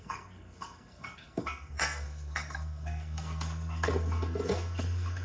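Plastic measuring cup scooping white sugar from a plastic container and tipping it into a mixing bowl: a few light clicks and taps, with one sharper knock about two seconds in. A low steady hum lies underneath.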